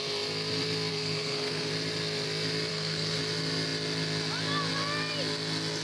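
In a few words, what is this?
engine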